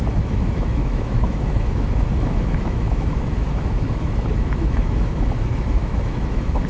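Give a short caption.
Steady low underwater rumble ambience, with a few faint small clicks and bubbly flicks scattered through it.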